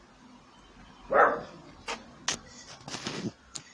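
A few faint, sharp metallic clicks and a brief scrape from a small spanner working the coil pack's mounting bolts on the aluminium bracket. One short call about one and a half seconds in is the loudest sound.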